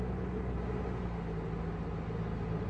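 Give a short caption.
JCB backhoe loader's diesel engine running steadily under load as the machine moves along a dirt track, its front bucket pushing soil.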